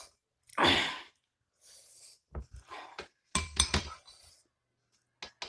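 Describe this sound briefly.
A person chewing and crunching a mouthful of rice and curry, eaten by hand. The mouth sounds come in an irregular run of short smacks and crunches, with a few longer, louder bursts.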